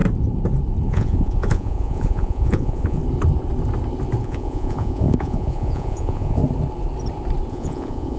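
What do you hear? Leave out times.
Wind buffeting the camera microphone, a steady low rumble.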